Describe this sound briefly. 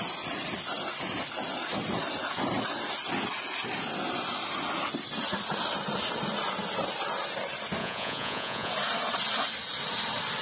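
Pressure washer's high-pressure water jet spraying steadily against a car's bodywork and wheels.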